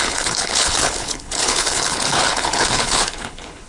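Clear plastic bag crinkling and rustling in irregular bursts as it is opened by hand and a toy puppet is pulled out, dying down near the end.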